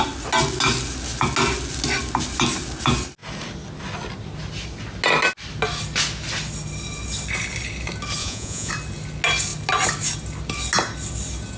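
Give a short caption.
Wooden spatula scraping and stirring grated coconut as it toasts in a dry frying pan, in a run of short separate strokes.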